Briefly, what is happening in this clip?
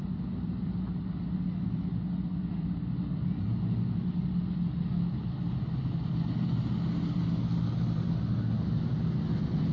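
Several dirt-track race car engines running at low speed as the cars lap, a steady engine drone throughout.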